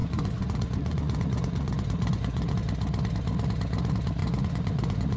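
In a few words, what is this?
motorcycle engine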